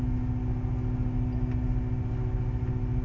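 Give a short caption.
Tiertime UP 3D printer initializing.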